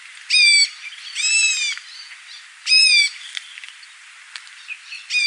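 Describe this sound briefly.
An animal calling repeatedly: short, clear, high calls that each rise and fall in pitch.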